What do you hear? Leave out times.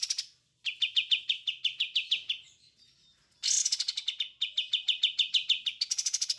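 Kapas tembak bulbul singing in rapid-fire bouts.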